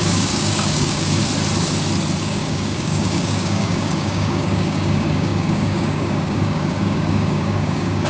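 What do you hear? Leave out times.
Scrambled eggs with sausage and vegetables sizzling in a frying pan, a steady frying hiss.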